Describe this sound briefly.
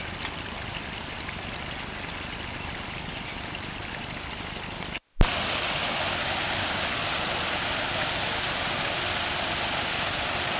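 Steady rushing of falling water from a landscaped rock waterfall and stream.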